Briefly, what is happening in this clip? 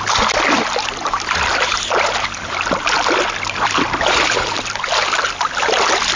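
Irregular splashing and trickling of shallow river water as hands scoop and pour water over a large fish lying on a rock in the current.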